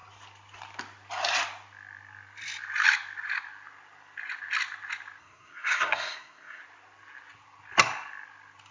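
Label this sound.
servo motor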